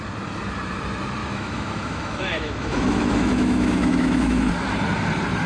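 Diesel engine of a semi truck hauling a loaded tipper trailer, running at low speed as it rolls slowly past close by. It grows louder through the middle, with a stronger steady low tone for about two seconds that stops abruptly.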